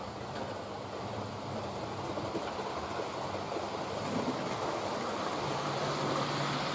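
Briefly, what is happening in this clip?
Model steam locomotive and coaches running along model railway track.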